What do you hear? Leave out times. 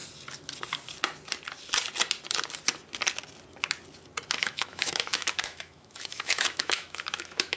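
Clear plastic clamshell packaging of a new CPU being peeled open by hand: irregular crinkling and crackling of thin plastic and its paper backing.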